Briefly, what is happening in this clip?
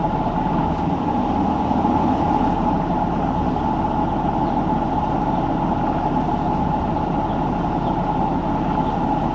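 A car being driven: steady engine and road noise with a constant hum.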